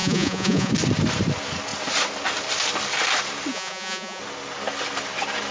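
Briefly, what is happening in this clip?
Bubble wrap and plastic packaging rustling and crackling as it is pulled off a tripod stand.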